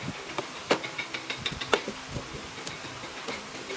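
Scattered knocks and taps from carpentry work at irregular intervals, with a quick run of louder knocks near the end.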